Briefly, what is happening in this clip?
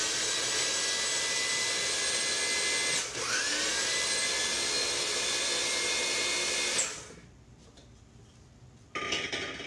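Small electric food grinder running, grinding saltine crackers very fine. The motor is run in pulses.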